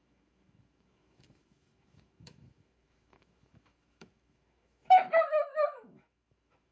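Dog giving a quick run of short, high-pitched whines and yips about five seconds in, excited by a cat hiding under a rug. Before that there is faint scuffing as its paws and nose work at the rug.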